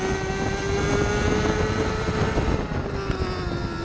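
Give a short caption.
TQ midget race car's engine heard on board at racing speed.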